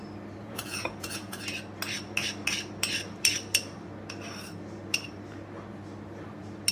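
Metal spoon scraping and clinking inside a ceramic bowl as thick whipped coffee froth is scraped out into a glass: a quick run of short scrapes and clinks starting about half a second in and lasting some three seconds, then a few single taps.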